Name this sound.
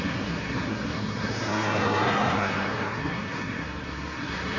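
traffic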